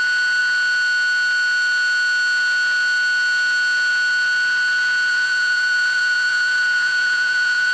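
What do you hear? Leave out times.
Electric motor and propeller of an FPV model aircraft, recorded on board, whining steadily at a high pitch.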